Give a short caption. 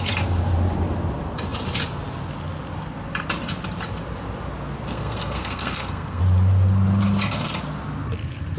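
Water trickling from a jug over mushrooms as they are rubbed clean by hand, with scattered short clicks and knocks.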